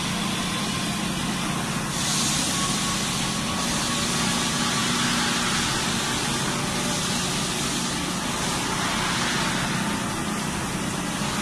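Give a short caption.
Bridge-type CNC vertical surface grinding machine running while grinding a large steel ring under coolant.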